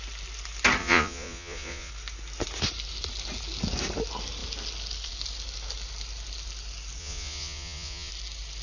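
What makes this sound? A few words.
sizzling food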